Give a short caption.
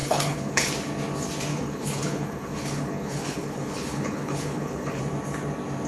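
A metal spoon clicking and scraping against a stainless steel mixing bowl as thick cake batter is scraped out into a baking dish.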